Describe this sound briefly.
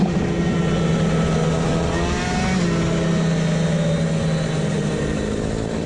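Two-stroke racing moped engine with a variator running at high, steady revs.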